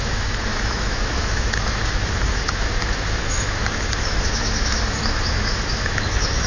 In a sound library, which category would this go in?
Soundscapes > Nature